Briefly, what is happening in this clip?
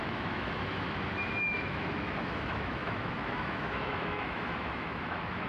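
Steady road traffic noise from a busy city street.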